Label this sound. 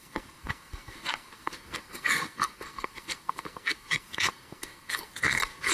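knocking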